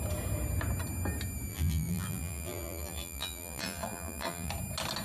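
Hands handling the plastic roller gearbox and a bracket inside a massage chair's back: a low rustle of handling with scattered sharp clicks and knocks of plastic and metal parts, the loudest toward the end.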